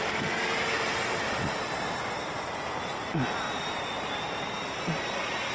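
Walkera Hoten-X quadcopter's electric motors and propellers whirring in flight, faint and distant over a steady hiss, the pitch wavering as the throttle changes. A few short downward-sliding tones sound through it, the loudest about three and a third seconds in.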